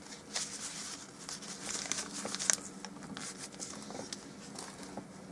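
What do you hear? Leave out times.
Crinkling and rustling of something being handled.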